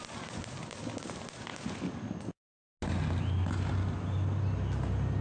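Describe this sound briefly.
Backyard fireworks crackling.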